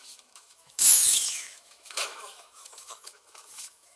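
A sudden loud whoosh about a second in, falling in pitch as it fades within under a second, then softer scattered rustles.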